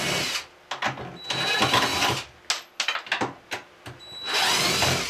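DeWalt cordless driver running in three short bursts, driving screws out of the plywood cabinet to take it apart. There are clicks between the bursts, and the last burst is the longest, about a second.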